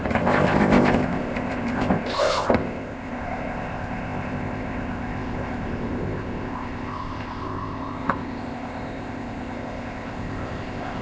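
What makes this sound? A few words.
harvester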